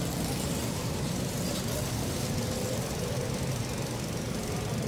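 Steady low rumble of background noise, even throughout with no distinct hits.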